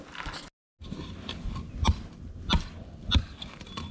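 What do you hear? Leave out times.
Large knife chopping down the edge of an upright wooden board again and again, shaving off curls for kindling.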